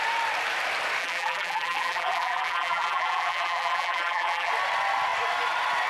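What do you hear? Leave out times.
Studio audience laughing, shrieking and applauding in one steady din, with a woman's high shrieking laughter over it, in reaction to a jump scare.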